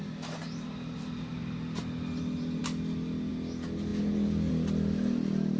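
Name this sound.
engine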